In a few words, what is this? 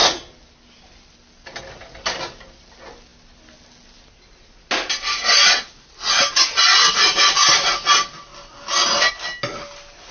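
knife scraping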